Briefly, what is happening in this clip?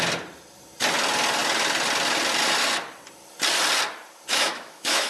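Pneumatic impact wrench hammering on a stubborn truck bed bolt through a long socket extension, in five bursts.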